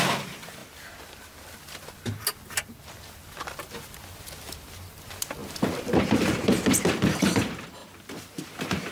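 A fast run of heavy thuds on wooden stairs, about five or six a second, from someone stomping down a staircase. A few scattered knocks and taps come before it.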